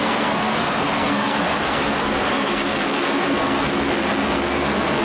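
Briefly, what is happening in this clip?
LCAC hovercraft running, with its gas turbines, shrouded propellers and lift fans giving a steady loud rushing noise, mixed with air-cushion spray hissing off the water.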